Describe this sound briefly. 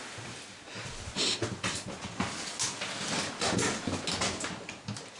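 People crawling through a low, narrow cave passage: irregular scuffs and scrapes of boots, overalls and gear against rock, with breathing.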